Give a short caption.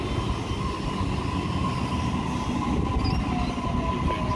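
Sydney Trains Waratah double-deck electric train running into the platform and slowing.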